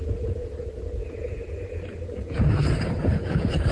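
Mostly quiet room tone, then from about two and a half seconds in faint rustling and scraping of a cardboard shoebox lid being handled and shut.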